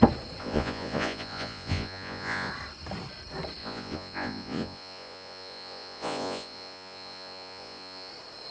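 Crickets chirring steadily at night. In the first five seconds there are rustles, creaks and thumps from people shifting in car seats, the loudest a thump just after the start. About six seconds in comes a short falling, pitched sound.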